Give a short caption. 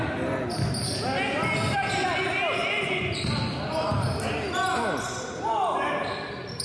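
Basketball game in a gym: the ball dribbled on the hardwood with players' indistinct voices.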